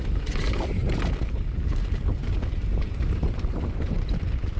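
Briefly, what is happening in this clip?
Wind buffeting an action-camera microphone, with tyres crunching and the bike rattling as a mountain bike descends a dirt trail at speed.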